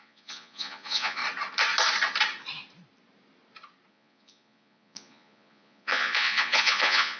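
Roast chicken being cut with a knife and torn apart by hand in a metal roasting pan: two bursts of rapid crackling and clicking, with the crisp skin breaking and the knife ticking against the pan.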